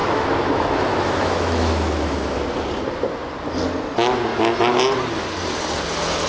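Sports cars passing on a city avenue, with a steady engine and road-noise rush. About four seconds in, an engine revs in short stepped bursts for about a second, with a few sharp pops.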